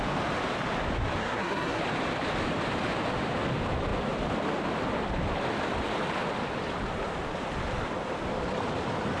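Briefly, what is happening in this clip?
Small waves washing over the shallows in a steady rush, with wind buffeting the microphone in occasional low bumps.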